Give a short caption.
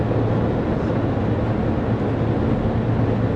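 An Airbus A400M's four TP400-D6 turboprop engines at takeoff power, heard from inside the cockpit during the takeoff run.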